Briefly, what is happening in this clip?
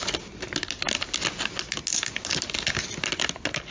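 Crinkling and tearing of a baseball card pack's wrapper being opened by hand.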